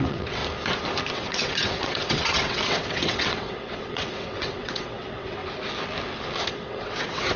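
Paper coffee filters crinkling and rustling as hands in plastic gloves pick them apart from a stack: faint, irregular crinkles with a few sharper ticks.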